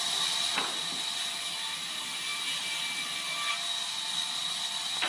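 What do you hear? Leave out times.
Large vertical band saw running and ripping wooden planks as they are fed through: a steady high whine over a hissing mechanical noise, with a few sharp knocks along the way.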